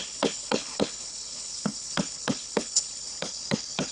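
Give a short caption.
Steady chirring of crickets and other insects.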